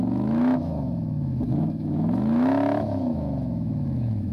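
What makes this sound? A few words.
engine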